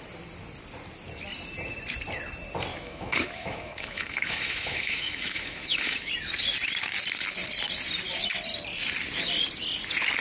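Grass and weeds rustling and tearing as they are pulled up by hand from wet mud, in quick crackles and rips. It begins about three seconds in and grows louder.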